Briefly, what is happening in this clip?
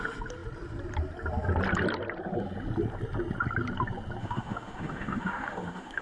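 Scuba divers' exhaled air bubbling and gurgling from their regulators underwater.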